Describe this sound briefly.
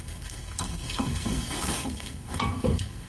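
Scattered light metal clinks and taps from hand tools and bolts being handled, irregular and short.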